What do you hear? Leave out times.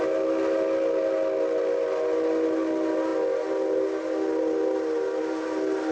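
Steam locomotive whistle of the C57 135 sounding one long, steady blast with several tones at once.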